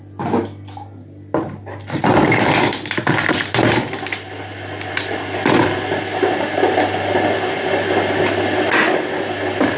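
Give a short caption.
Knocks and clatter of kitchen items being handled.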